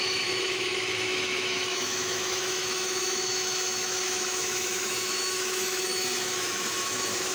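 Electric hand mixer running at a steady speed, its twin beaters whisking a thin cream-and-milk mixture in a bowl; an even motor whine with no change in pitch.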